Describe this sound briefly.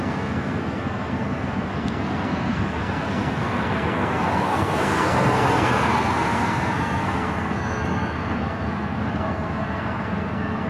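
EMD F40PH diesel locomotive running as it leads a passenger train slowly along the track, a steady engine drone with three slow swells of louder rushing noise.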